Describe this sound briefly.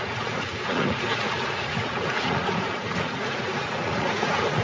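Steady splashing and sloshing of water as buffalo wade through a shallow pool.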